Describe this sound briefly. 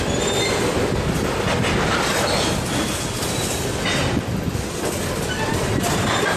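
Freight train cars rolling very slowly through a road crossing: a steady rumble of wheels on rail.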